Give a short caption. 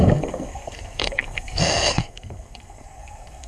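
Scuba diver breathing through a regulator underwater: a hiss of each inhalation alternates with a louder low rumble of exhaled bubbles, about five breaths in all.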